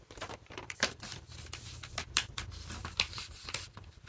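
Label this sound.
pen nib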